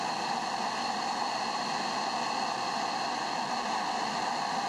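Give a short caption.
Dassault Mirage 2000D's SNECMA M53 jet engine running steadily at ground idle: a loud, even rush with a high whine held on one pitch.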